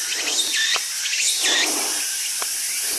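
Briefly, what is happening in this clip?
Summer insect chorus: a steady high-pitched shrilling laced with many short rising chirps.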